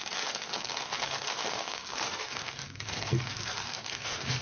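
Clear plastic bag of diamond-painting drill packets crinkling continuously as it is handled and opened.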